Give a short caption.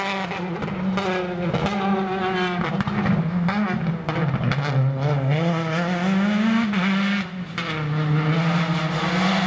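Citroën DS3 R5 rally car's turbocharged four-cylinder engine at race pace, loud throughout, its pitch climbing and falling through repeated gear changes.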